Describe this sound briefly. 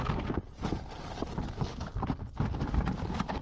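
Rummaging through a plastic bag of toys and plastic Easter eggs: the bag rustles and crinkles, with many irregular light knocks and clatters of hard plastic items.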